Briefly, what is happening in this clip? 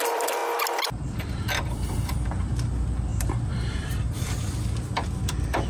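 Light metallic clicks and taps as a new upper control arm and its cam bolt are handled and fitted into the frame bracket.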